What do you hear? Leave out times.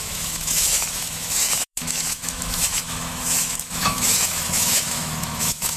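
Kubota tractor's diesel engine running at a steady idle, under a constant crackling and crunching of dry sugarcane trash.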